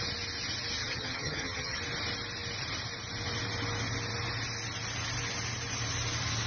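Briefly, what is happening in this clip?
The four turboprop engines of a C-130 Hercules running loud on the ground, a steady rush of noise with a thin high whine.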